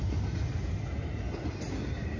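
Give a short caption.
Cars of an intermodal freight train rolling past, with a steady, loud rumble of wheels on rail. A faint high wheel squeal runs under it, with a few brief high squeaks.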